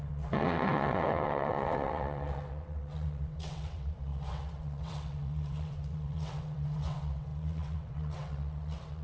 鐵漢堡, Lieyu Township - Underground tunnels
Analog mines, Abandoned military facilities
Zoom H2n MS +XY
福建省, Mainland - Taiwan Border